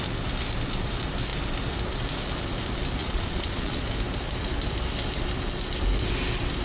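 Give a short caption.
Shielded metal arc (stick) welding: an E7018 electrode burning at about 135 amps on the root pass of a horizontal groove weld, a steady noisy arc sizzle.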